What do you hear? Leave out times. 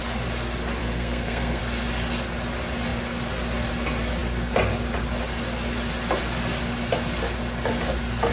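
Wooden spoon stirring vegetables and shrimp in a nonstick pot over a low sizzle.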